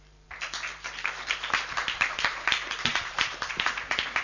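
Audience applauding, many hands clapping, starting about half a second in.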